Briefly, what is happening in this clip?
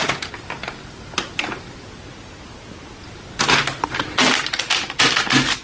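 An empty foil-lined Kkobuk Chip snack bag crinkling as it is handled, in two bouts of sharp crackles.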